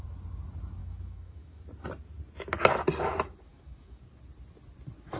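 Plastic lid being pried off a round plastic food tub: a click, then crackling plastic about two and a half seconds in, with more crackling handling and a sharp click near the end.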